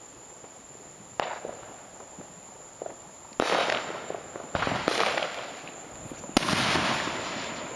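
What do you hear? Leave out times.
Fireworks going off.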